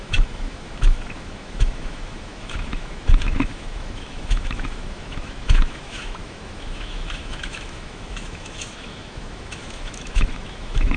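Irregular crunches and scrapes of wet sand and stones being disturbed, each with a dull low thump, coming roughly every half second to a second.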